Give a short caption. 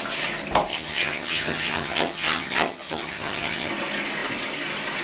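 Water running into a bathtub from the tap.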